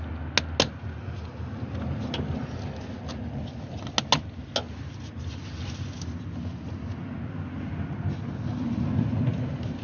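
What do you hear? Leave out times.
Scattered sharp metallic clicks and clinks of needle-nose pliers working a spring hose clamp onto a coolant hose, over a steady low hum.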